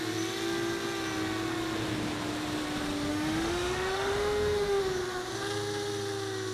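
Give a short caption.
Brotherhobby Returner R5 brushless motors spinning 5-inch HQProp propellers on an FPV racing quadcopter, heard from its onboard camera. The motors make a steady whine whose pitch wavers constantly.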